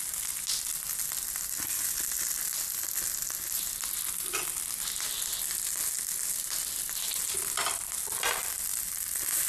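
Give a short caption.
Butter-basted marinated chicken pieces sizzling steadily on a hot perforated grill pan, with scattered sharp crackles as the fat spits.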